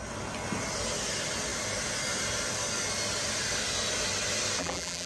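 A steady hiss of background noise throughout, with a faint tap about half a second in and another near the end.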